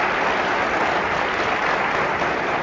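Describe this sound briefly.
Audience applauding after a joke in a lecture hall.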